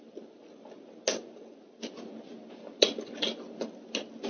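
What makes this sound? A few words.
chewing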